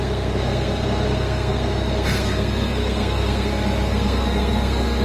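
Grawostar CNC Master milling machine running: a steady hum with a thin high whine while the spindle head travels up away from the work, with a brief click about two and a half seconds in.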